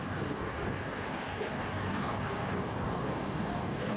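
Funfair ambience: a large swinging pendulum ride running, with a steady low mechanical noise and faint voices in the background.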